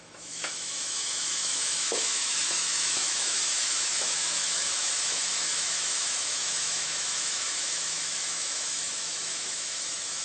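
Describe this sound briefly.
Ice cubes melting on a hot plate.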